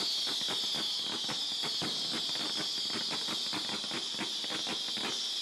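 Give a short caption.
An aerial firework shell bursts with a sharp bang.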